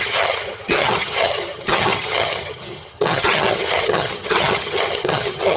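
Pistol shots fired one-handed, strong hand only, in a string about a second apart with a quicker pair of shots partway through, each crack trailing off into an echo.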